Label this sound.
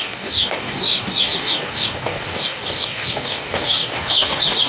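boiling curry, birds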